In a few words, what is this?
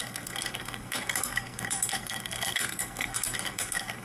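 spoon stirring ice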